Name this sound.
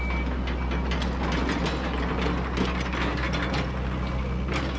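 excavator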